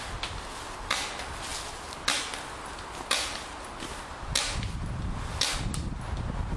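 Paintball markers firing single shots, sharp pops about once a second, seven or eight in all. Under them runs a low rumble that grows louder a little over halfway through.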